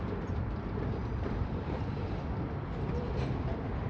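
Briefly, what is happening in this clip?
Freight train's boxcars rolling past at a steady speed: a continuous rumble of steel wheels on rail, with a few faint high clicks.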